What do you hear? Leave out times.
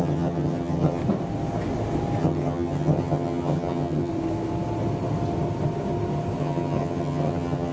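Enshu Railway electric commuter train running along the line, with a steady rumble of wheels on rails.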